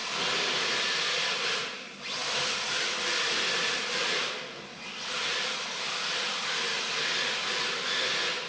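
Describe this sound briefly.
Electric radio-controlled drift car on an MST chassis, its motor whining and its hard drift tyres hissing as it slides across a tiled floor. The sound drops out briefly several times between bursts of driving.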